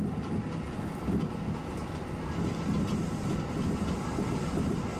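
Kintetsu electric train running along the track, a steady low rumble of wheels and running gear heard from inside the front car, with a few faint clicks.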